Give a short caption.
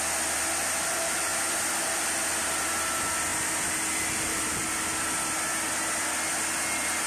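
Manitowoc 14000 crawler crane's diesel engine running steadily at close range.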